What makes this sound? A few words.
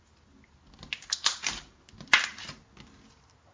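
slime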